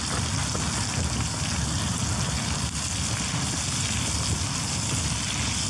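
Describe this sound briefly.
Storm wind gusting and buffeting a tent.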